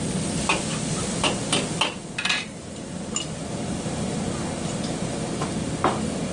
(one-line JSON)
{"title": "A-JIANG eel noodle阿江鱔魚 - Stir frying sound", "date": "2014-03-23 17:18:00", "description": "The cook stir and fry the eel. 鱔魚意麵快炒聲", "latitude": "23.00", "longitude": "120.20", "altitude": "7", "timezone": "Asia/Taipei"}